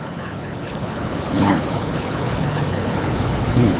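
Steady, even rushing background noise with no clear source, with a faint voice briefly about halfway through and again near the end.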